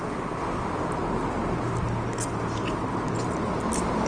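Someone chewing a mouthful of sticky glutinous rice and pork zongzi, with small, scattered wet mouth clicks. Underneath is a steady, fairly loud background noise with a low hum.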